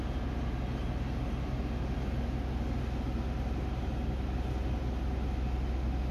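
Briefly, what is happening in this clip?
Heavy engine driving the sand-unloading water pump, running steadily with a deep hum, under the rush of a strong water jet from the hose hitting wet sand.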